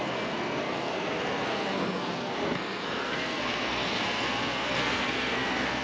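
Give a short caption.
City road traffic going by.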